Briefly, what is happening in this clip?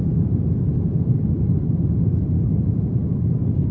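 Steady low cabin noise of a Boeing 777-200ER in cruise, from its engines and the airflow over the fuselage.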